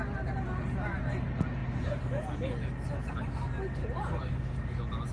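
A stopped city bus's diesel engine idling with a steady low hum, while people talk around it. There is a single sharp click about one and a half seconds in.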